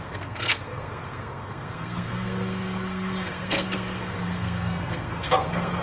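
Steady low hum, with three sharp metallic clicks spaced a second or more apart as a hand screw-type brake caliper piston compressor tool is worked in the caliper.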